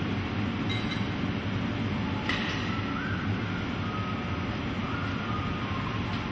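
Steady roar and hum of a glassworks hot shop. About two and a half seconds in there is a sharp click, then a few seconds of faint, thin squeaking as a glassmaker rolls the blowpipe on the bench and shapes the hot foot of a wineglass with a wooden paddle.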